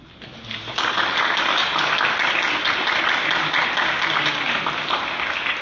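Congregation applauding: dense clapping that swells in about half a second in, holds, then fades away near the end.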